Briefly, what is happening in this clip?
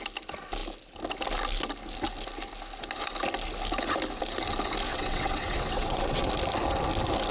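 Mountain bike riding down a dirt and grass forest trail, heard from a camera mounted on the bike: tyre noise and the bike rattling over bumps. It starts quiet with a few clicks.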